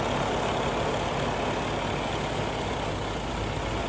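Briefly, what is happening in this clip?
Farm tractor's diesel engine running steadily under load, driving a tractor-mounted sugarcane cutter as it cuts through standing cane.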